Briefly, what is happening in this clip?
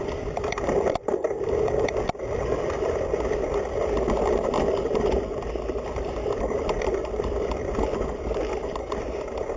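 Mountain bike rolling over a dirt trail, heard through a handlebar-mounted camera that picks up the frame: a steady rattle and rumble of frame and tyres.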